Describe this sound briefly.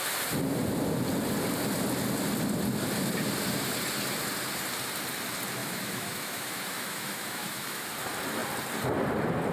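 Heavy rain pouring down in a steady hiss.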